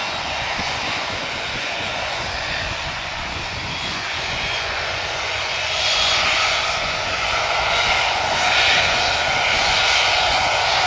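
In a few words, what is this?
jet airliner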